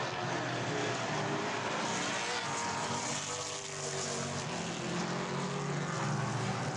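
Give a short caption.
Super late model stock cars racing on a short oval, several V8 engines running at once, their pitches gliding down and up as they lift for the turns and accelerate out.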